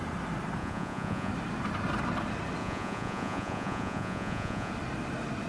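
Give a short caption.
LIRR DE30AC diesel-locomotive train standing at the station, its engine running in a steady low drone.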